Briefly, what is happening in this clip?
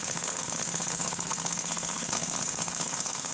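Meccano toy steam engine running at speed, a steady fast rhythmic beat from its cylinder and flywheel.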